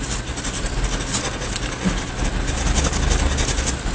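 Paper blending stump (tortillon) scrubbing back and forth over a paper tile, a faint scratchy rustle, as pencil shading is smudged into a gradient.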